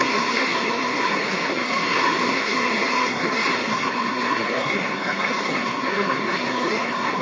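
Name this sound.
UTV engine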